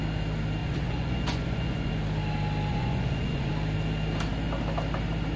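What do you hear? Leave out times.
LS XR3135 compact tractor's diesel engine running steadily while it powers the backhoe digging out a stump.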